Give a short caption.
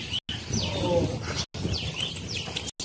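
Small birds chirping.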